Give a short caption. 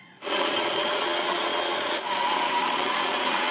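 An electric power tool cutting or shaping wood.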